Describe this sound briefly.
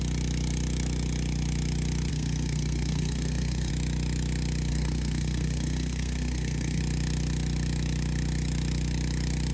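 A small engine running steadily at an even speed.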